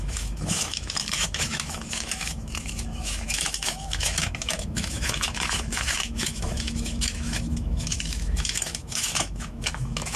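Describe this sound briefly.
Crisp paper banknotes crinkling and rustling in the hands as they are unrolled, flattened and counted, a continuous irregular crackle.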